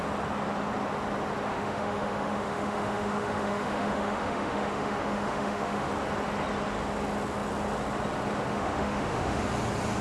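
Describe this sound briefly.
Heavy diesel earthmoving machinery (wheel loader and excavator) running steadily at a tunnel face, a continuous engine drone with a steady low hum underneath.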